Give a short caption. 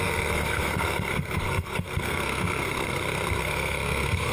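Racing kart's small single-cylinder engine running hard, recorded onboard, its pitch rising and falling through the corners, with frequent short crackles and dropouts.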